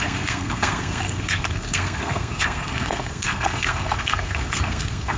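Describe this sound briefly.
Footsteps wading through shallow, muddy water, sloshing with each stride, over many sharp irregular clicks.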